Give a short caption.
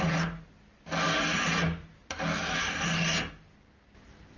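Hand file scraping back and forth on the metal crank handle of an antique coffee grinder.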